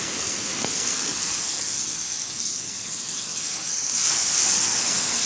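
Ocean surf washing onto the beach, a steady rush of noise that swells louder about four seconds in.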